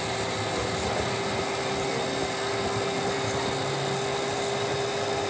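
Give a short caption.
Operating model car wash accessory running: a steady small-motor hum with a held tone as its drive pulls the toy car into the wash bay.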